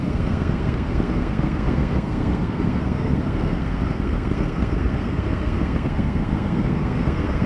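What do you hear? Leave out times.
Wind rushing over the microphone while riding a BMW R1200GS at a steady speed, with the boxer twin engine's faint, nearly steady note underneath.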